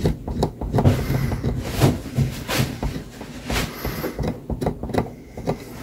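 Irregular light clicks and knocks of hands handling tools and guitar parts, a dozen or more small taps spread unevenly with no steady rhythm.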